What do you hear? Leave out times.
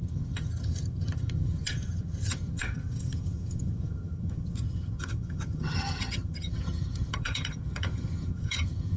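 Steel combination wrenches clinking and scraping against each other and the engine's metal fittings: scattered sharp metallic clicks over a steady low rumble.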